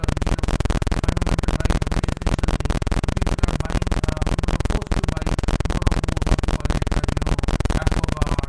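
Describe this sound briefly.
Loud, unbroken distorted noise with a steady tone running through it and no clear speech: garbled audio.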